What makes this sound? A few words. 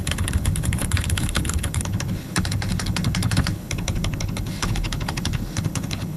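computer keyboard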